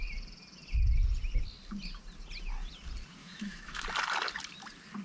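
Outdoor lakeside sound: birds chirping and a fast trill early on, a low bump about a second in, then a short splash of water about four seconds in.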